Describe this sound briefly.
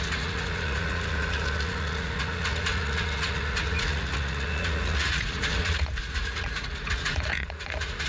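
Crawler dozer's diesel engine running under load, heard from inside the cab, with track clatter and the cracking and splintering of brush and wood as the dozer pushes through.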